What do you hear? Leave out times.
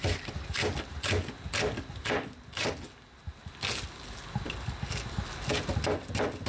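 Kitchen knife slicing onion on a cutting board.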